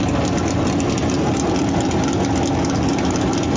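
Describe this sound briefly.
Dirt late model race car V8 engines running loud and steady.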